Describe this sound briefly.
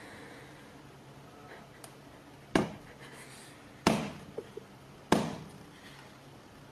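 Five sharp knocks on a hard surface.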